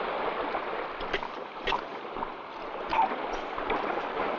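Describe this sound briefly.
Water sloshing and gurgling, with scattered sharp knocks and a few short grunts from a man.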